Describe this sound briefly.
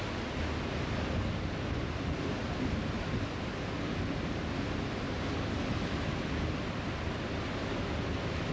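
Harbour ferry under way: a steady rush of water and wake along the hull over the low, even drone of the ferry's engines, with wind on the microphone.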